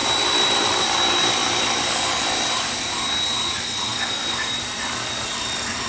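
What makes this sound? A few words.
model helicopter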